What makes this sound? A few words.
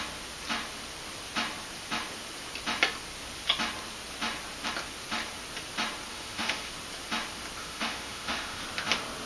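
clock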